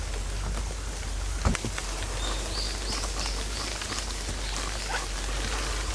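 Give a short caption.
Steady rain falling on forest foliage.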